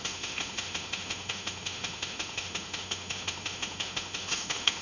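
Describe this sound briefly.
Small model horizontal steam engine idling unloaded on the last of its boiler pressure.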